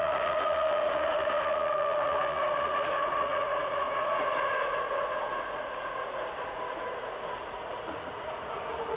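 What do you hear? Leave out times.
Hamburg U-Bahn DT3-E train heard from just behind the driver's cab.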